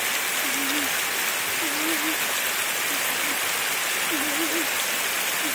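Steady rushing noise of flowing water, even throughout, with a few faint, brief wavering tones over it.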